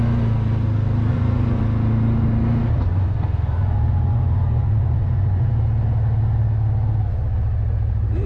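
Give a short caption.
Side-by-side utility vehicle's engine running as it is put in gear and driven, heard from the driver's seat.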